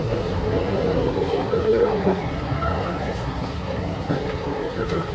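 Kintetsu 1420 series electric train's VVVF inverter traction motors whining in several tones that fall slowly together as the train slows, over the steady rumble of wheels on rail, with a few short clicks near the end.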